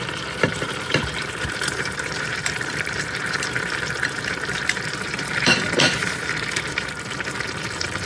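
Cream pasta sauce simmering in a pan with a steady bubbling hiss, while meatballs are slid in off a plate with chopsticks. A few light knocks, and two sharp clinks in quick succession a little after five and a half seconds in as the ceramic plate or chopsticks strike the pan.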